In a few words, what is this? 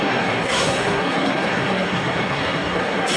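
train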